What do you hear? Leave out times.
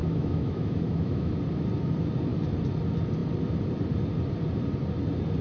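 Steady cabin noise of an Airbus A319-100 during its descent: a constant low drone of engines and airflow, with a few faint steady tones above it.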